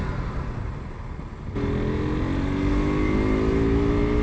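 KTM RC 200's single-cylinder engine accelerating, its pitch climbing slowly. Its note falls away just after the start, leaving a lull of about a second and a half, then comes back suddenly and rises again.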